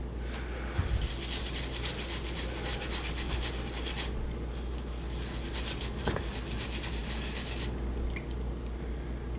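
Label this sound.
scrubbing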